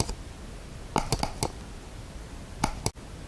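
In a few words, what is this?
clicking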